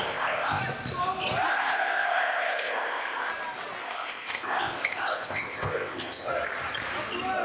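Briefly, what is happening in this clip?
Live basketball game sound in a gym: a ball dribbling on the hardwood court, with players' and onlookers' voices echoing in the large hall.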